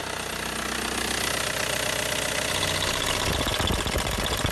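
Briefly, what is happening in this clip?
Opel Vectra C's 2.2-litre four-cylinder Y22DTR turbodiesel running after a start.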